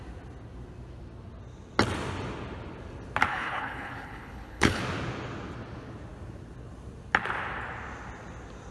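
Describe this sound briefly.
Five heavy, sharp stamps of a ceremonial guard's boots striking the stone floor at a slow, uneven march pace, each ringing out with a long echo in the large hall.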